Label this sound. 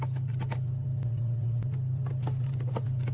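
paint can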